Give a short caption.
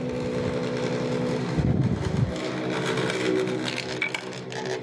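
Bandsaw with a 4 TPI blade running.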